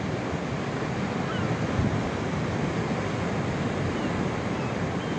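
Steady hiss of sea surf breaking below a cliff, with a few faint, short high chirps from birds.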